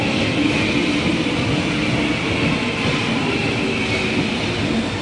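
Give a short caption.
Brasília Metro Série 2000 electric train pulling into the platform and slowing.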